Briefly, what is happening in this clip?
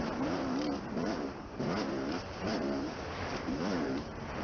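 Dirt bike engine revving up and down as it is ridden hard along a trail, its pitch rising and falling with the throttle and gear changes.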